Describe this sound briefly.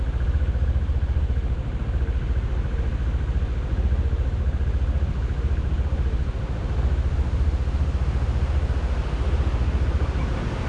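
Steady low rumble of road-vehicle noise, with wind on the microphone.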